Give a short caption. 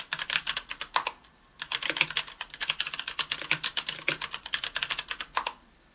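Continuous fast typing on a 60% mechanical keyboard with stock Kailh Box Brown tactile switches on an aluminum plate in an aluminum case, with GMK doubleshot ABS keycaps: a dense run of key clacks, broken by several short pauses.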